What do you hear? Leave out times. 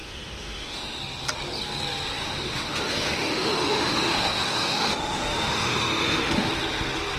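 Graupner RC outboard driven by a 550-size brushed electric motor, whining as it pushes the model speedboat through the water.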